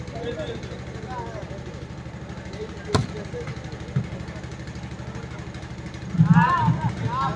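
A volleyball struck hard once, a sharp smack about three seconds in as a serve is hit, over a steady low hum and faint background voices. Near the end loud shouting voices break in as the rally gets going.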